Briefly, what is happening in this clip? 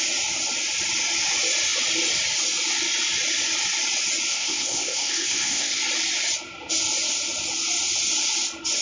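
Steady loud air hiss from a gravity-feed paint spray gun spraying black paint, mixed with the paint booth's airflow.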